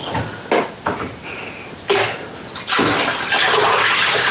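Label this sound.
pouring water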